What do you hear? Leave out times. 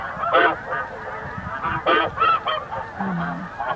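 A large flock of snow geese passing overhead, many birds calling at once in a dense chorus of short, high honks.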